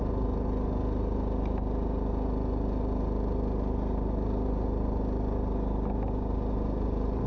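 Engine of a jukung outrigger fishing boat running steadily at constant speed, a low even drone.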